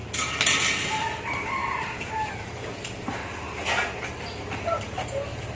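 A rooster crowing once, faint, about half a second in, its call held for roughly a second and a half.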